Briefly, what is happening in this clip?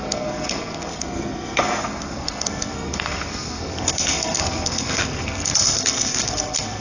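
Small parts of a bolt-together model construction kit clicking and clinking as fingers fit a bracket, bolt and nut together, with brief rustles of handling.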